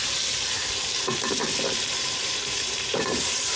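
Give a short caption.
Cut potatoes going into hot oil and masala in an aluminium pot, sizzling, while being stirred, with a few short knocks of metal against the pot.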